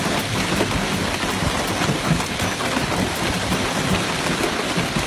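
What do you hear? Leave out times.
Heavy hail pelting the ground, a dense clatter of countless small sharp impacts over a steady rush.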